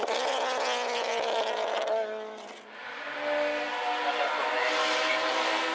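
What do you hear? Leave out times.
Honda Civic hill-climb race car in the 1600 cc class accelerating hard uphill.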